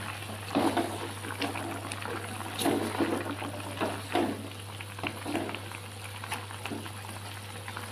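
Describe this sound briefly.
Chicken simmering in turmeric spice broth in an aluminium pot, bubbling steadily over a low hum.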